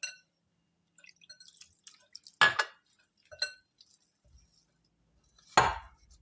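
A glass mixing bowl clinking as a hand wearing metal bangles kneads crumbly rice-flour dough in it. There are four ringing clinks, the loudest about two and a half and five and a half seconds in, with faint scraping between them.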